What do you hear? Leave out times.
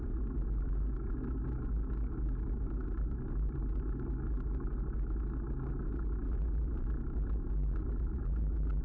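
Steady, loud riding noise from a bicycle ride: wind buffeting the camera microphone, with tyre rumble underneath.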